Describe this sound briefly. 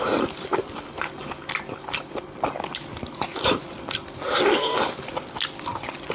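Close-miked biting and chewing of a piece of glazed roasted meat held in gloved hands: many short, sharp crackly clicks from the crisp skin, mixed with wet mouth and chewing noises.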